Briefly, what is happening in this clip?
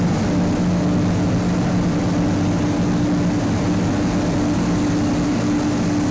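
Machinery of a PE film washing and recycling line running: a loud, steady industrial drone with constant low humming tones over a rushing noise.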